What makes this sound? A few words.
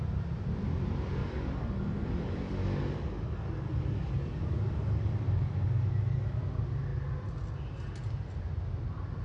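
traffic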